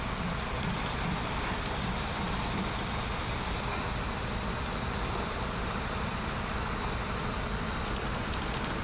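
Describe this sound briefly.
Concrete transit mixer truck running steadily, its drum turning as it discharges concrete down the chute.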